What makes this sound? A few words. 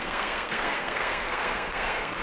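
audience applause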